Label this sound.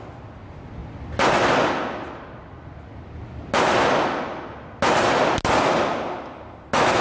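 handgun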